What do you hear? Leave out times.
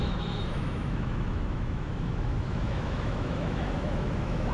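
Steady low rumble of dense motorbike and car traffic heard from a motorbike riding along in it, scooter engines and road noise blending into one continuous din.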